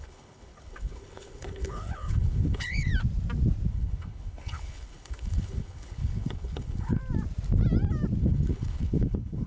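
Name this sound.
gull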